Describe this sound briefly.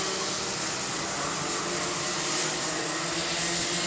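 A pack of Rotax Max Junior 125cc two-stroke single-cylinder kart engines running at racing speed, several engine notes overlapping.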